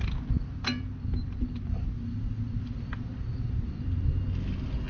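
Steel socket, extension and torque wrench clinking as they are fitted onto a trailer wheel's lug nut: a few light clinks at the start and one sharp clink about a second in, over a low steady hum.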